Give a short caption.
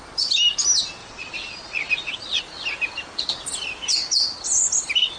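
Small songbirds chirping and calling in short, high, repeated notes over a faint steady outdoor background.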